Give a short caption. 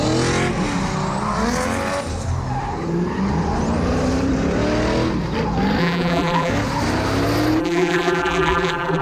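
BMW E30's M20 straight-six revving up and down hard while drifting, with tyres squealing and skidding.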